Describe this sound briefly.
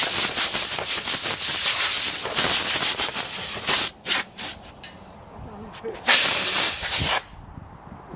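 Compressed-air blow gun hissing.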